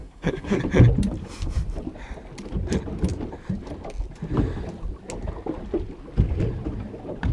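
Water lapping against the hull of a small boat drifting without its engine, with wind on the microphone and a few scattered knocks and clicks.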